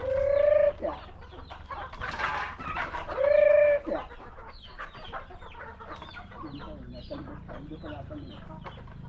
Soundscapes > Other
250718 165525 PH Filipino man feeding chickens
Filipino man (70 years old) feeding chickens outdoor. Here’s my father in law feeding his beloved roosters, chickens and chicks, appealing them with his so special voice call. Great thanks to him for letting me record this moment ! ;-) Recorded in the surroundings of Santa Rosa (Baco, Oriental Mindoro, Philippines)during July 2025, with a Zoom H5studio (built-in XY microphones). Fade in/out applied in Audacity.
ambience, atmosphere, chick, chicken, chickens, chicks, countryside, farm, farmer, feed, feeding, field-recording, Filipino, man, motorcycle, outdoor, Philippines, poultry, rooster, roosters, Santa-Rosa, soundscape, Tagalog, voice